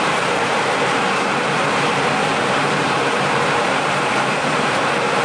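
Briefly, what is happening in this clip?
Large 700 kW diesel generator set running steadily, its engine giving a dense, even drone with no change in speed.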